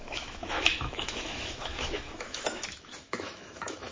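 Chopsticks and spoons clicking now and then on ceramic bowls and plates, with chewing.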